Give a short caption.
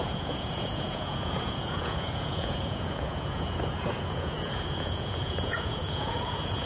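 Tropical insect chorus: a steady, high-pitched drone at several pitches at once, with a low rumble underneath and a few faint short chirps.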